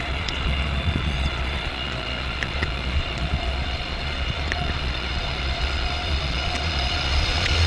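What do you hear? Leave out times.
Boeing 787-8 Dreamliner's jet engines at takeoff power during its takeoff roll. The sound grows steadily louder to a peak as the jet passes, with a whining engine tone that falls slowly in pitch as it goes by, over a constant low rumble.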